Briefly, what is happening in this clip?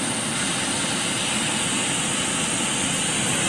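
Pink noise test signal played loudly through a 6x9 car-audio speaker.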